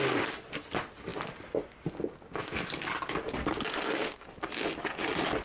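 Plastic wrap crinkling and newspaper packing crumpling in irregular bursts as a capuchin monkey rummages inside a cardboard box, with sharp knocks and scrapes against the cardboard.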